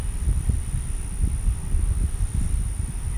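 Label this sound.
wind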